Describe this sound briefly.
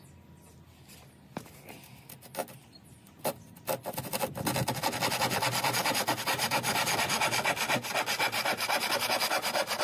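Hand saw crosscutting a pine floorboard with quick, even back-and-forth strokes.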